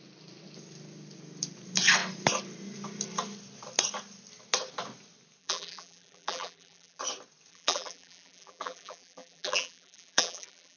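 A metal spoon stirring potato and tomato sabzi in an iron kadhai, scraping and knocking against the pan about once a second.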